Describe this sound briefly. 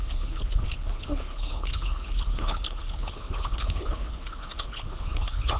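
Eating with chopsticks: scattered sharp clicks and taps of chopsticks against plates and bowls, with chewing of crispy battered fried shrimp.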